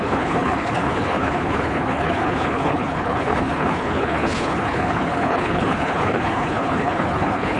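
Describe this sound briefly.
Steady in-flight cabin noise of an Airbus A320-232, engine and airflow noise with a constant hum and no change in level.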